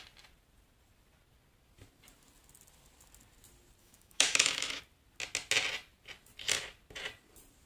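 Small metal earring hoop and thread handled during tatting, giving a quick cluster of clinks and rattles from about halfway through to near the end.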